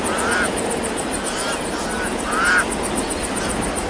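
Pied crows calling: three short, arched cawing calls about a second apart, faint over a light hiss.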